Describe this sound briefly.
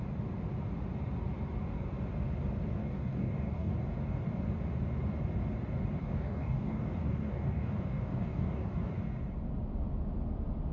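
Steady cabin noise of a Boeing 777-300ER airliner in cruise: an even, deep rush of engine and airflow noise.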